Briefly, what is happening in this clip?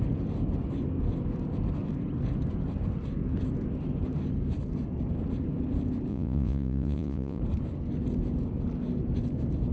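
Road traffic.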